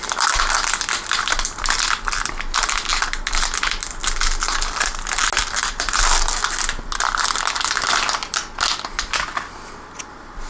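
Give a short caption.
Wrapper of a pack of Topps 2020 Series 1 baseball cards crinkling and tearing as it is peeled open by hand.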